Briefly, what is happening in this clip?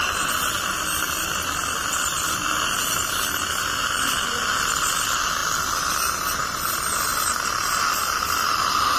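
Ultrasonic dental scaler running against a tooth with its water spray hissing, knocking tartar off at the gumline.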